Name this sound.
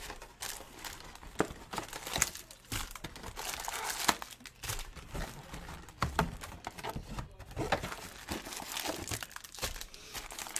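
foil wrapper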